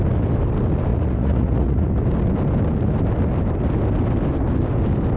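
Heavy, steady wind rushing over the microphone while riding at about 55 to 60 km/h.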